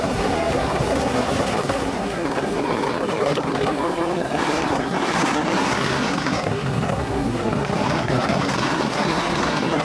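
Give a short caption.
Heavy wind noise buffeting the microphone, with a vehicle running underneath it; the level rises and falls a little but never stops.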